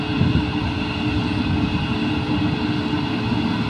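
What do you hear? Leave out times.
Twin WAG-9HC electric locomotives approaching at the head of a freight train: a steady hum with a layered electric whine that grows steadily louder as they near.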